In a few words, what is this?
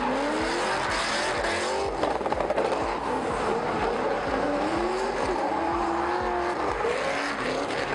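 drift car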